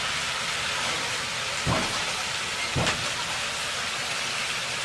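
Curry bubbling and sizzling in a cast-iron kadai over a wood fire: a steady hiss with two louder pops about two and three seconds in.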